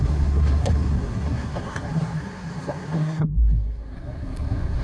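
Low steady rumble of water against a small moored boat, with a few light clicks and one sharp knock about three and a half seconds in, after which the sound turns duller.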